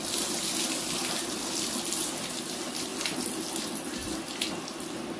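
Tap water running steadily into a kitchen sink, with a few faint clicks.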